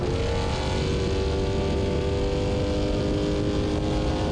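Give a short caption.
Ram pickup's Hemi V8 at full throttle on a drag-strip pass.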